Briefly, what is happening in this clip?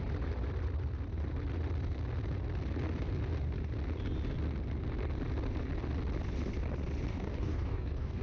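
Heavy, steady wind buffeting on the microphone of an engineless soapbox cart coasting downhill at speed, around 50 km/h, mixed with the rolling rumble of its small wheels on the asphalt.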